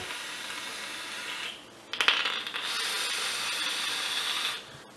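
Sub-ohm vape being hit and a large vapour cloud blown out: a soft airy hiss, then after a couple of clicks a louder breathy hiss lasting nearly three seconds that stops suddenly.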